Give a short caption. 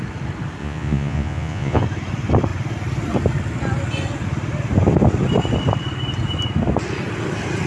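Wind buffeting the microphone over the low rumble of engine and road noise from a motorcycle riding through town traffic.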